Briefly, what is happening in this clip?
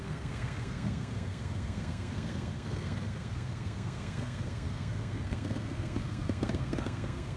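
Trials motorcycle engines running at low revs, a steady low engine note as the bikes are ridden slowly over rocks.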